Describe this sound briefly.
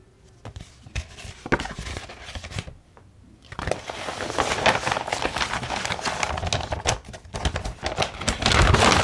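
Paper and stickers rustle faintly as they are handled.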